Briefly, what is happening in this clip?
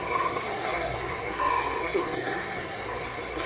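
Steady, noisy room din with faint, indistinct voices coming and going; no clear ball strikes stand out.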